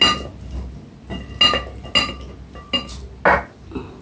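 Clear glass plate clinking as rice is mixed on it by hand: about seven sharp knocks, each with a short ringing tone, at uneven intervals.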